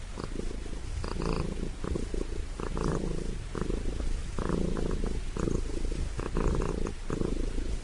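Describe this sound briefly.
Orange long-haired domestic cat purring steadily while its head is massaged.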